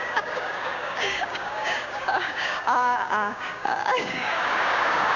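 A woman laughing into a handheld microphone in short bursts, with a quick run of ha-ha pulses about three seconds in. A steadier wash of noise builds near the end.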